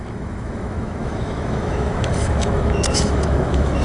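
A low rumble grows steadily louder, with a few sharp clicks in the second half as a finger handles the camera.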